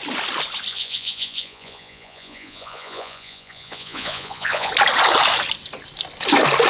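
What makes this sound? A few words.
water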